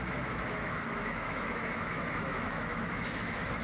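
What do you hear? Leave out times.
Humvee diesel engines running as the trucks drive slowly across a metal-walled vehicle bay: a steady, even engine and road noise with a low hum.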